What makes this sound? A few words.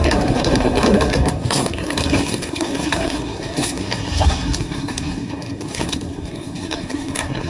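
hamster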